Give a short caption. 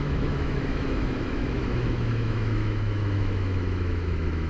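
2022 BMW S1000R's inline-four engine pulling through the gears: the pitch climbs and drops back at each upshift in quick runs, with long falling stretches as the bike rolls off between them.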